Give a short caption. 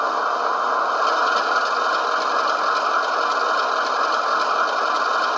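HO-scale model locomotive's Tsunami2 sound decoder playing a GE GEVO diesel prime mover through its small onboard speaker, thin and without bass, being notched up in RPM.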